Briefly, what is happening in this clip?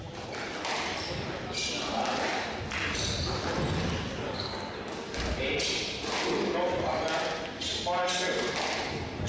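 Squash rally.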